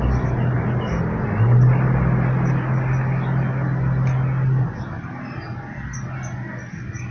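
A vehicle engine running nearby, a steady low hum that swells briefly about a second in and drops away about four and a half seconds in.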